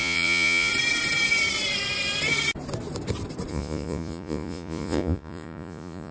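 A steady high whine that cuts off abruptly about two and a half seconds in, then small clicks and scrapes of a metal tool and gloved fingers working on the smartphone's frame and internals, with one sharper knock near the end.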